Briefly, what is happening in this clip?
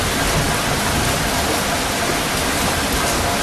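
Steady rain falling.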